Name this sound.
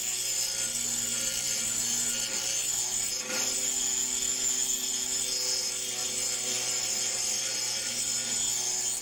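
angle grinder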